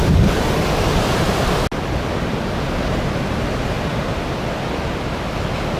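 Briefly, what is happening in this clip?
Baltic Sea surf washing up the beach in a steady rush.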